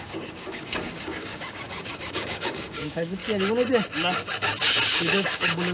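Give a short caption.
Plastic sleeve pipe scraping against steel rebar as it is worked down into a beam's rebar cage.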